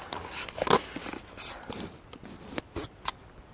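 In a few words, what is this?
footsteps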